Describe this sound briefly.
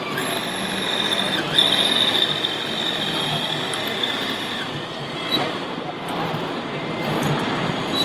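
Radio-controlled scale model of a Hitachi ZW550 wheel loader running over a dirt course.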